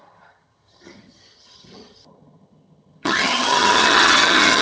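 Cordless circular saw starting up about three seconds in, spinning up and cutting into 22 mm chipboard flooring, its blade set to 21.5 mm so it stops just short of the joists and cables below. Before it, only faint handling sounds.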